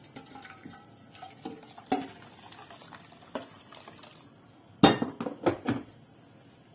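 A spoon scraping and tapping against a non-stick frying pan as tomato sauce is scraped out into a pot of soup: scattered light clicks, then a cluster of louder knocks about five seconds in.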